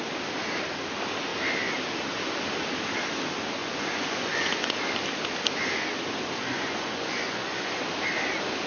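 Steady rushing of sea surf and wind. A bird gives short calls over and over, about once a second, and a few sharp clicks come about four and a half seconds in.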